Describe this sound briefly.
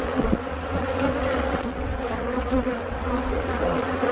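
Honeybees buzzing around an opened hive box packed with bees: a dense, steady hum, with a few light knocks.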